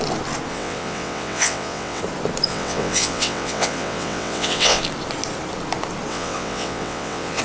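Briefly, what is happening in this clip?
Thin metal skewer clicking and scraping against horned turban snail (sazae) shells while the meat is pried out, with occasional sharper knocks of shell on shell or on the steel tray. The clicks come singly and in small clusters at irregular intervals.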